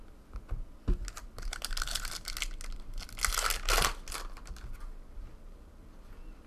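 2013 Panini Prizm Baseball cards being shuffled and flipped through by hand, with irregular rustling, flicking and clicky taps as the stiff cards slide against each other. It is loudest about three and a half to four seconds in, then quieter.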